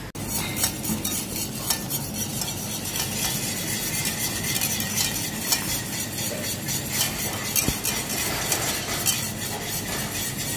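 A sauce being stirred in a pan with a utensil, with continuous scraping and frequent small clicks against the pan.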